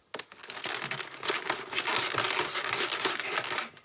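Stiff clear plastic clamshell packaging crackling and snapping as it is pulled and pried open by hand. A quick run of sharp clicks gets denser after the first second or so.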